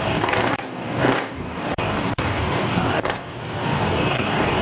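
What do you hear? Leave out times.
Engines of parked decorated trucks idling, a steady mechanical noise.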